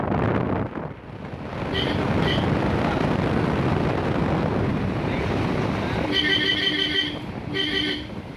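Road vehicle driving with wind rushing over the microphone. A horn sounds two short beeps about one and a half seconds in, then one longer blast and a shorter one near the end.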